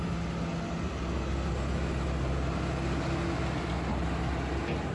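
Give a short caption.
Hitachi ZX290LC-5B excavator's Isuzu diesel engine running steadily at idle.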